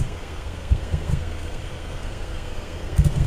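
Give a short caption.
Typing on a computer keyboard: irregular runs of keystrokes with short pauses between them, over a steady low hum.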